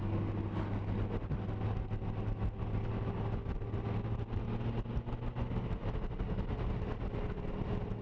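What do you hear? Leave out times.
Honda Gold Wing motorcycle cruising at steady road speed: the engine's even low drone mixed with wind rushing over the handlebar-mounted microphone.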